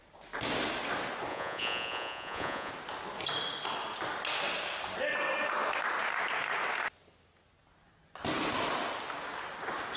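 Table tennis balls clicking off bats and tables in rallies, with short pinging tones, in a large hall. The sound cuts to near silence abruptly twice, briefly at the start and for over a second after the seven-second mark.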